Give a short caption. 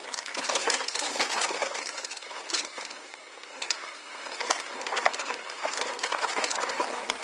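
Mountain bike riding down a rough dirt singletrack: tyres rolling over dirt, rocks and roots, with a steady stream of metallic clicking and rattling from the bike over the bumps. The noise swells and eases irregularly as the terrain changes.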